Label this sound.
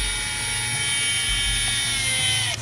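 drill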